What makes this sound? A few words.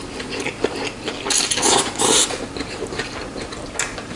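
eating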